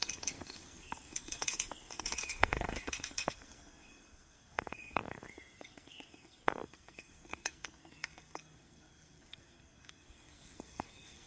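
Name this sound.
camping gear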